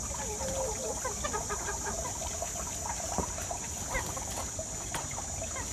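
Chickens clucking in short scattered notes as they forage, over a steady high-pitched hiss. There is a brief flurry of wing flaps near the end.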